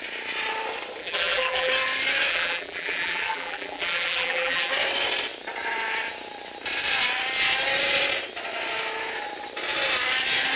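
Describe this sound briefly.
Small electric motors and plastic Lego Technic gear trains whirring and grinding as a four-legged walking robot steps along.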